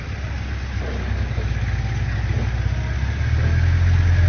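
A vehicle engine idling close by, a steady low hum that grows louder about three and a half seconds in.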